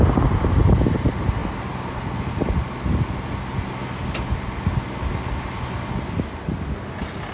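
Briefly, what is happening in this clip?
Isuzu recovery truck's engine running, powering the hydraulics as its tilting bed, loaded with a small crawler bulldozer, is brought down level.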